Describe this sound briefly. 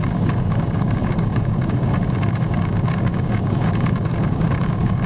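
Steady cabin noise of a Boeing 777-300ER in its climb, heard from a window seat: the low, even drone of its GE90 engines and the rush of air past the fuselage.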